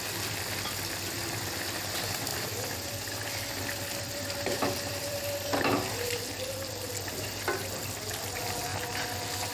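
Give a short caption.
Chicken pieces simmering in oil and water in a karahi, a steady bubbling sizzle.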